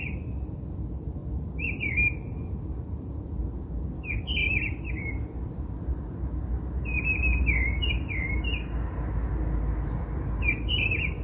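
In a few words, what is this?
bird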